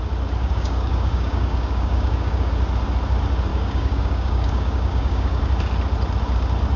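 Semi-truck's diesel engine idling, heard inside the cab as a steady low rumble with a faint hiss above it.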